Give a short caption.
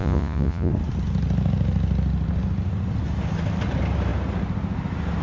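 Street traffic.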